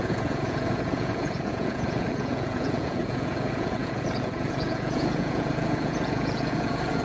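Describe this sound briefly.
Motorbike engine running steadily under way, with road and wind noise, heard from the rider's seat.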